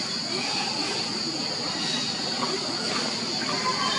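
Steady, high-pitched drone of insects, even and unbroken, over a faint murmur of outdoor background noise.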